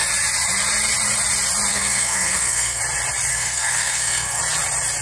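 Tin wind-up drummer soldier toy running on its clockwork, a steady hissing whirr with no distinct beat, cutting off suddenly near the end.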